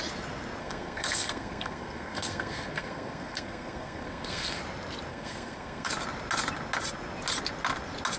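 Sounds of people eating a meal: scattered small sharp clicks and clinks of a spoon and fingers against steel plates, with mouth sounds. A few come about a second in, then a quicker run of about six near the end.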